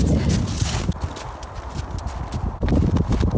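Hoofbeats of a ridden horse on a snow-covered arena, with a run of heavier thuds about two and a half seconds in.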